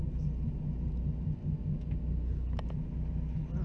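Boat engine running steadily, a low hum with even pitch, with one sharp click about three seconds in.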